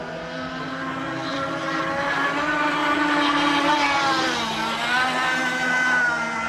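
Two-stroke engines of two radio-controlled model speedboats running flat out. The sound grows louder as the boats come closer, and the pitch dips about four seconds in before climbing again.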